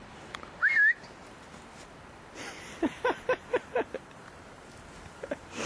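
A person whistles to call a dog: a short rising whistle about a second in, then a quick run of about six short pitched calls a couple of seconds later.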